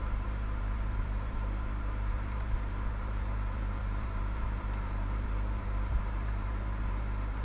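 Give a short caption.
Steady low hum with hiss from the recording background, with a few faint clicks.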